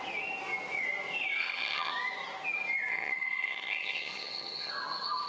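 High whistling tones that slide and step between pitches, like a whistled tune.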